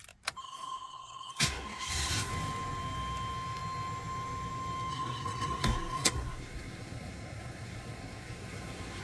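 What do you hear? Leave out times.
1998 Chevrolet Silverado engine cold-started after sitting about a week.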